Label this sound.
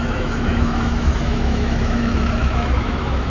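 street traffic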